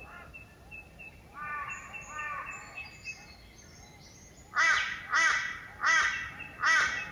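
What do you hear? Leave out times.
Forest birds in a winter dawn chorus.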